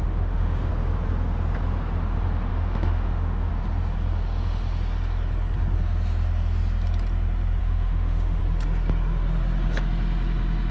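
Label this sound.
car engine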